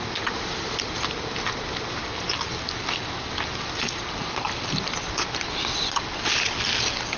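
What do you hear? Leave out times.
A burger being eaten from its foil wrapper: scattered soft clicks and crinkles of the foil being handled.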